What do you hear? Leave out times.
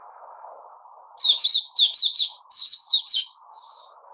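Caged white-eye chirping.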